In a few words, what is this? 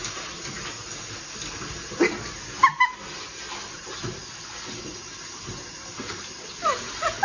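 dog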